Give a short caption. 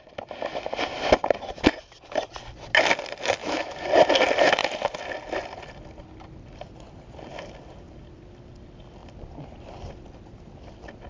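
Scraping and crackling of dry leaves and grass being disturbed close to the microphone.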